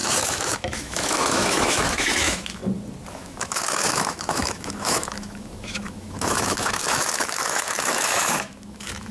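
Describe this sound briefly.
Paper fast-food bags and cardboard food boxes crinkling and rustling as takeaway food is unpacked, in loud bursts with short pauses.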